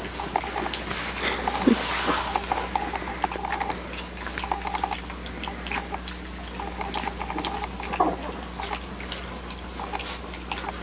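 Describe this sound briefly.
Three-week-old Australian Shepherd puppies lapping and chewing wet puppy mush from a metal pan: a scattered run of small wet smacks and clicks over a steady low hum.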